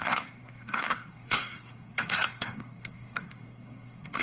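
Stowaway Tools with their tool caps snapping into and popping out of the slots of a 3D-printed ABS plastic phone case: a string of sharp, irregular clicks, the loudest about one and a half seconds in. The clicks are the case's built-in snap feature catching and releasing the tools.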